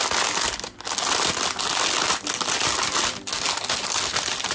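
Clear plastic wrapping crinkling as hands pull and handle it around a strip of small bagged drill packets, in irregular rustling bursts with a brief lull about a second in.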